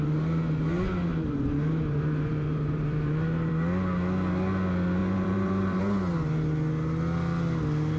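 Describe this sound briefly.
Snowmobile engine running at speed on a snowy trail, near 5,900 rpm.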